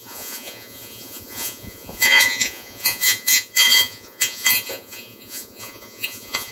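A fork and knife clinking and scraping on a ceramic plate while cutting a slice of pie. The clinks, some ringing briefly, come in a cluster starting about two seconds in, after a quiet start, with a few more near the end.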